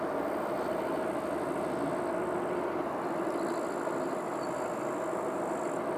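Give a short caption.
Steady jet engine noise across an airfield: a constant hum with a faint held tone and no rise or fall.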